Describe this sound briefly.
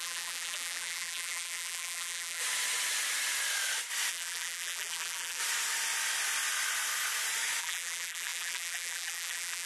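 Drill press running and boring into wood: a steady, dense cutting noise with a faint motor whine.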